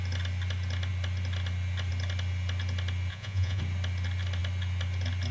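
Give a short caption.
Iomega Jaz removable hard-disk drive running: a steady low hum with rapid, faint clicking from the drive as photos are read off the disk.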